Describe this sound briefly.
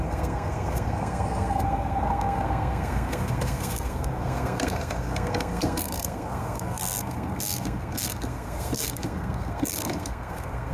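Ratchet with a 12 mm socket tightening a nut onto a car battery's positive terminal stud.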